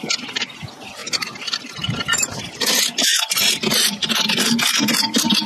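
Cordless drill with a socket spinning lug nuts onto the wheel studs of a brake drum, with a run of loud metallic clicking and rattling from about two and a half seconds in. Quieter clinks of the nuts and tools being handled come before it.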